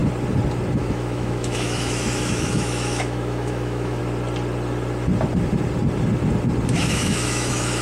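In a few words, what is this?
cordless drill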